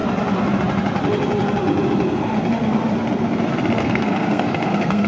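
Several two-stroke 115 cc underbone race motorcycles running at once, a loud, continuous engine buzz whose pitch shifts now and then as throttles are worked.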